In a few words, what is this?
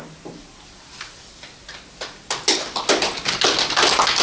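applause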